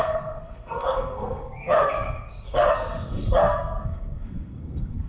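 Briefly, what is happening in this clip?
A dog barking.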